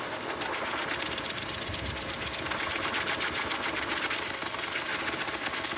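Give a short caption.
Blow dryer running steadily on its high setting, blowing air onto a Pomeranian's wet coat to dry it, the rush of air rising and falling a little as it is moved.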